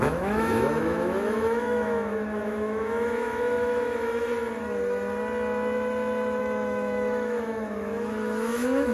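Race car engine accelerating hard, its pitch climbing quickly and then held high and steady for about eight seconds, dipping briefly near the end before rising again.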